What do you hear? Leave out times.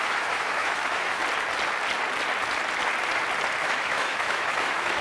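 Audience applauding at the close of a talk.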